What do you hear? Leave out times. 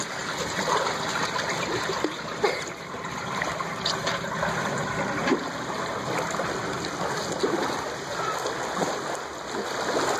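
Choppy, continuous splashing and churning of water from several swimmers doing laps.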